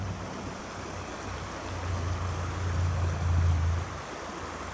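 Stream water rushing steadily, with a low rumble that swells and is loudest from about one and a half to three and a half seconds in.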